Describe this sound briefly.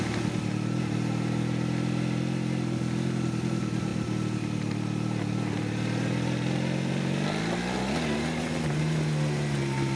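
Motorcycle engine running while the bike is ridden, heard from a camera mounted on the bike.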